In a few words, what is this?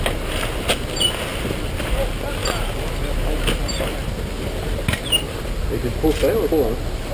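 voices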